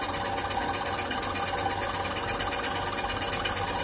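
Steel burnisher rubbing against a watch train wheel pivot held in a Jacot tool, while a bow spins the wheel back and forth: a steady, even scraping as the badly worn pivot is polished.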